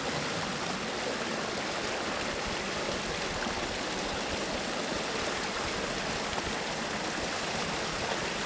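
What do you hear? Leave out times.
Water rushing steadily through a breach in a beaver dam, spilling as white water down into the stream below while the dammed pond drains.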